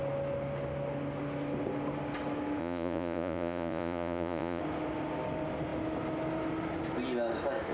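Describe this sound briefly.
Seibu 2000 series electric train's traction motors whining from inside the carriage as it accelerates away from a station.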